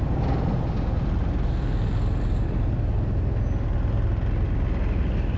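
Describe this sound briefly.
A heavy engine running steadily, a constant low hum under a wash of general city noise.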